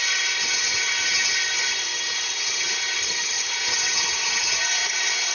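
Benchtop 4x36 belt and disc sander running with a steady high whine while an MDF block is sanded flat on its disc, with a light hiss of sanding; a further tone joins about four and a half seconds in.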